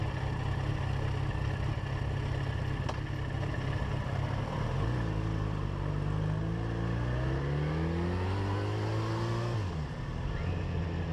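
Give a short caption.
Yamaha FZ1 inline-four with an aftermarket LeoVince GP-style exhaust idling steadily.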